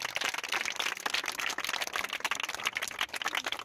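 A group of schoolchildren applauding, many hands clapping at once in a dense, irregular patter.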